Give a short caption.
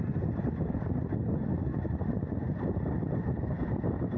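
Wind buffeting the microphone of a vehicle moving along a road, a loud steady rumble with a faint steady high whine running through it.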